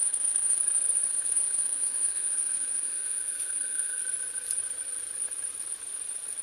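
Toyota Hilux pickup's engine idling and growing steadily fainter, with a steady high-pitched whine throughout.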